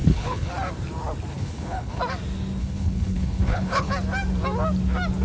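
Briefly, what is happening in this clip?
Canada geese honking, many short calls overlapping throughout.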